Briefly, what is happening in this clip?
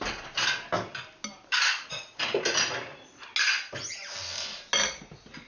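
Metal serving spoon and fork clinking and scraping against ceramic plates and a serving bowl as food is dished up: a quick, irregular run of sharp clinks.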